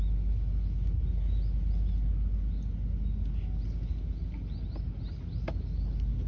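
Small birds chirping in quick short calls over a low, steady outdoor rumble, with one sharp click about five and a half seconds in.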